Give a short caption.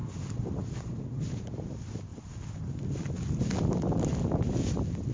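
Wind buffeting the microphone, with footsteps and rustling as someone walks along a dirt path through dry grass.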